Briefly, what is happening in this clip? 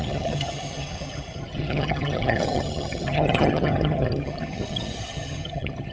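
Scuba divers breathing through their regulators underwater.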